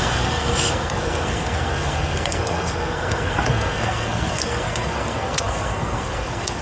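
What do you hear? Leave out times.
Sharp knocks and clicks of parts and tools being handled during work on a car battery and its terminals.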